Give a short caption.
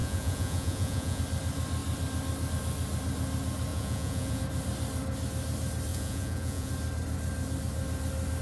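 Shore Line East commuter train pulling out.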